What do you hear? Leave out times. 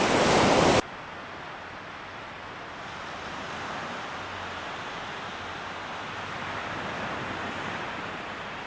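Small waves washing up on a sandy beach.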